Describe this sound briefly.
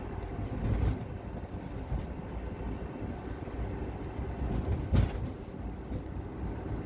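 Inside the patient compartment of a moving ambulance: a steady low rumble of engine and road noise, with the body rattling and clunking over bumps.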